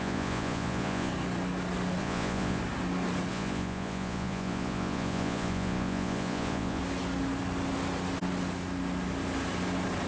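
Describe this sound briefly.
A passenger boat's engines running steadily underway, a low droning hum under the loud hiss of wind and rushing water from the wake.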